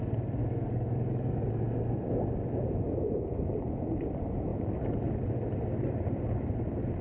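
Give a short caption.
Honda motorcycle engine running at a steady pace on a rough dirt road, with a constant low drone and wind rushing over the microphone.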